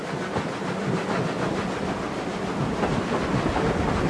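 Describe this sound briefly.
Railway train running on the track, a steady rumble with irregular clicks of the wheels.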